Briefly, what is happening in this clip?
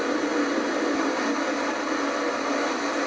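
Steady roar of hurricane-force wind and driving rain, an even rushing noise with no let-up.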